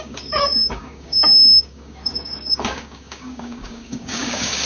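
Electric pressure cooker's control panel beeping three times, short high beeps about a second apart, as the cooking time is set. A steady rushing noise starts near the end.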